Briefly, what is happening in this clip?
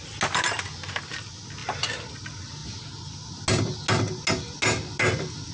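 Scattered metallic clinks and knocks of hand tools, bolts and nuts being picked up, set down and fitted.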